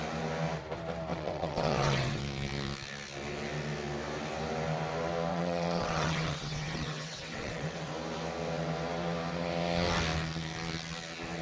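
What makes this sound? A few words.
motorcycle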